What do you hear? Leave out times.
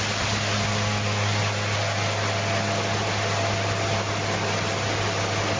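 Mitsubishi MU-2's Garrett TPE331 turboprop engine running on the ground for an engine test.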